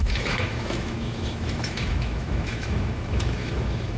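Two or three light knocks in the first second, then low, steady background noise.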